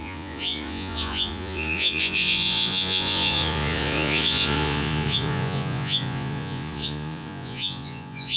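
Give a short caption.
Caged songbird singing a fast, varied run of chirps and whistles.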